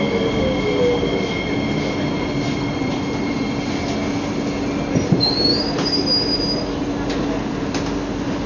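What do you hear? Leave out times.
SMRT Kawasaki C151B train pulling into a station.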